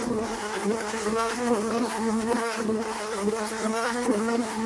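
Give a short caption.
Bumblebee buzzing, a continuous hum that wavers slightly in pitch.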